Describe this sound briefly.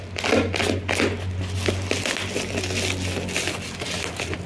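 Plastic parcel wrapping being cut open with a utility knife and torn.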